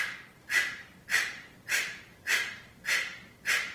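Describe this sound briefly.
Kapalabhati breathing.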